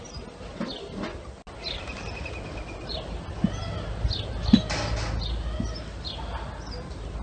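Small songbirds chirping and twittering, with a short trill about one and a half seconds in. A few light knocks of tableware being set on a table around the middle.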